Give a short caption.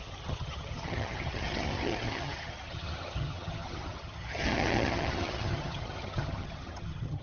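Sea waves washing on the shore, with wind buffeting the microphone and a low rumble.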